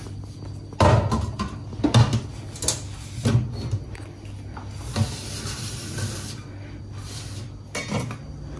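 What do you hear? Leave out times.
Kitchenware clattering: dishes, pots and utensils knocked and set down in a string of sharp clinks and knocks.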